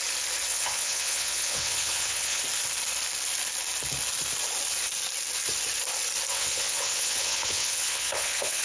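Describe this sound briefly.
Garlic, onion, bell pepper and sesame seeds sizzling in avocado oil in a ceramic nonstick pan: a steady frying hiss with scattered sharp pops and clicks.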